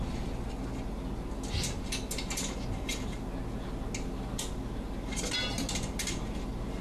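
Light metallic clicks and scrapes of a quince monitor lizard's claws on metal pots and a wire shelf as it clambers behind them. They come in irregular bursts, with the loudest cluster about five seconds in.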